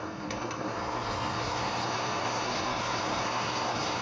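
A click about half a second in, then an electric heat gun blowing steadily, used to shrink heat-shrink tubing over an ESC wire.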